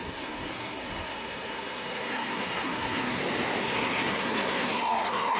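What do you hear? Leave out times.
Small sea waves washing over the shallows.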